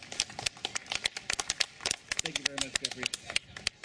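Scattered applause: a handful of people clapping, the claps heard as separate sharp slaps, with a brief murmur of a voice partway through.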